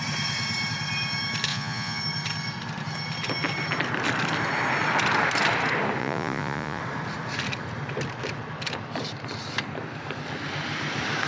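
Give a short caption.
Small diesel switcher locomotive running and moving off, with high steady squealing tones from the wheels on the rails.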